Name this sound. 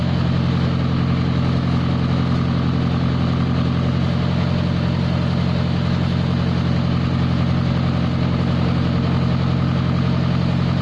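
crane engine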